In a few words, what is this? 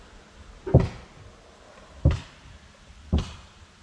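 footsteps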